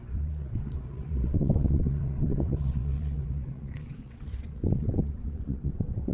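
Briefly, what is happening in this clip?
Wind buffeting the camera microphone: a low rumble that swells and fades in gusts.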